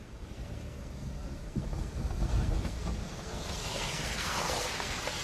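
Car cabin road noise while driving slowly over a wet, slushy street: a steady low rumble with wind buffeting the microphone. About three and a half seconds in, a hiss swells and then eases off.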